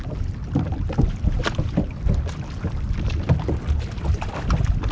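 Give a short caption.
Wind rumble and small waves lapping against a fishing boat's hull, with scattered short knocks and clicks on deck.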